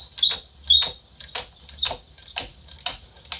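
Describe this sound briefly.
Manual milling machine cross table being hand-traversed along its X axis, giving a run of irregular sharp metallic clicks, a few of them with short high squeaks.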